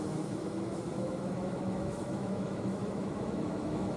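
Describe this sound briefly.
Melbourne suburban electric train pulling away, its motors giving a whine that rises slowly in pitch as it accelerates over a steady rumble of wheels on rail.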